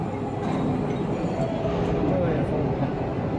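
Steady mechanical noise of running workshop machinery, with a few light metallic clicks as steel rollers and spacers on a roll forming machine's shafts are handled.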